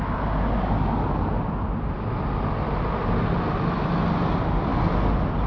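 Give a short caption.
Road traffic passing on a city street.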